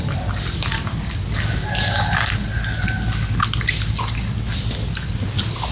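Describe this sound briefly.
Macaque mouth sounds, faint and mostly quiet: scattered small wet clicks and smacks, like chewing.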